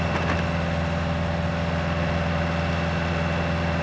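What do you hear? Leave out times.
Motorcycle engine running at a steady cruising speed: an even, unchanging engine drone with no gear changes or revving.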